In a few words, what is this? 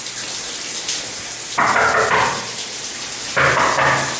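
running water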